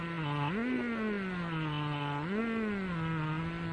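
Chainsaw ripping a log lengthwise in a homemade chainsaw-mill frame, its two-stroke engine running at high revs. The pitch dips and recovers about once a second as the cut loads the engine.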